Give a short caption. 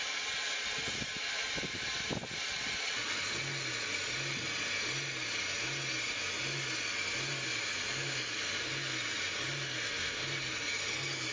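Saddle-tank steam locomotive standing with steam hissing steadily from low down by its cylinders.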